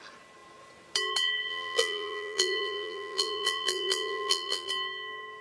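Large cowbells on cattle clanking irregularly, about a dozen strikes starting about half a second in, each ringing on in several steady tones that overlap.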